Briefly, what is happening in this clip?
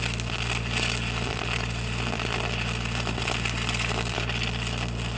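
Stick-welding arc crackling steadily as a 5/32 8010 cellulose rod burns on magnetized steel pipe, over the steady low hum of an engine-driven Lincoln SAE-300 welder.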